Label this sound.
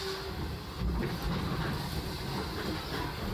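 steam locomotive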